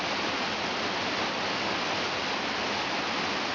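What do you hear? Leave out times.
Waterfalls cascading over Plitvice's travertine barriers: a steady, unbroken rush of falling water.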